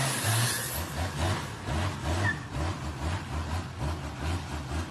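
Rat rod's turbo diesel engine revving hard with tyres spinning in a burnout, which breaks off about a second in; the diesel then runs on at low revs with an uneven low rumble.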